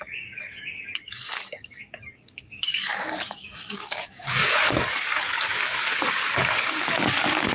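Hot oil in a cooking pan sizzling and crackling. It starts as a faint sizzle, grows louder about two and a half seconds in, then jumps past halfway to a loud, steady sizzle with many sharp pops.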